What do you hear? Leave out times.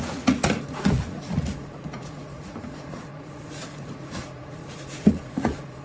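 Wooden spoon stirring and scraping millet grain in a plastic storage tote, with irregular knocks of spoon and tub and the rustle of moving grain, over a steady low hum.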